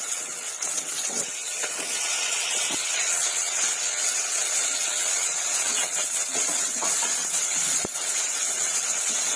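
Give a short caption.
Oil sizzling steadily in an aluminium pressure cooker as chopped onions and curry leaves fry, with scattered sharp crackles and knocks.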